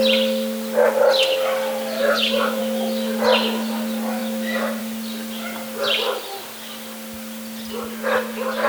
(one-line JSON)
{"title": "Croatia, Istria, dogs terrorised by the church bell sound - sound attack", "date": "2009-07-08 15:36:00", "description": "children playing, dogs kept in cages near the church bell tower start barking a few seconds BEFORE the torturing sound beggins(many times per day, every day);loud sound of the bell, squeaking of dogs; we started recording the children, the rest startled us.", "latitude": "45.36", "longitude": "13.93", "timezone": "Europe/Zagreb"}